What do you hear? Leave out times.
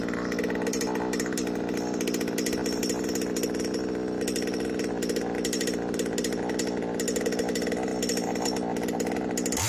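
Small gasoline two-stroke engine of a large-scale RC dragster idling steadily.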